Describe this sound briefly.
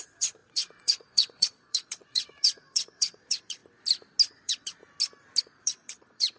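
Three-striped palm squirrel giving its alarm call.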